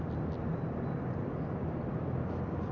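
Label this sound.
goose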